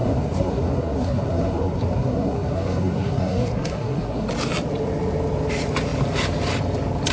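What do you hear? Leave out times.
Steady low hum inside a car cabin, with scattered faint clicks of chewing and lip-smacking from someone eating a falafel wrap.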